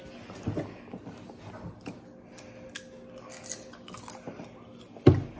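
Popcorn rustling and crackling as hands dig through a bowl of it and pop pieces into the mouth, a run of small scattered clicks. One loud thump about four and a half seconds in.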